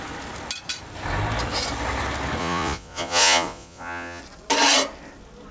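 Metal spatula scraping across a hot gas-grill grate, twice loudly and briefly about three and four and a half seconds in, over a steady sizzle of food cooking on the grill.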